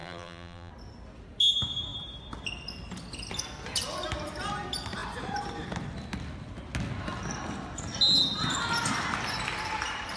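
A referee's whistle blows twice in a gymnasium: a blast of about a second a second in and a shorter one about eight seconds in. Between them a basketball is dribbled on the hardwood floor with sharp bounces, and spectators' voices echo throughout.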